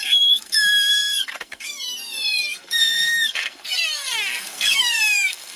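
Killer whale calls heard underwater: about six high, squeaky calls in a row, some held at one pitch and others gliding downward. They are the strange squeaks and squawks orcas make while rubbing on a pebble beach.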